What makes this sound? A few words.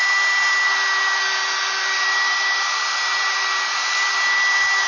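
vacuum cleaner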